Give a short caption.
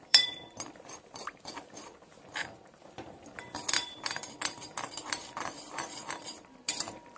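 A metal spoon clinks and scrapes against a stainless steel plate, with many quick strikes that ring, as dry fish is mashed into hot water.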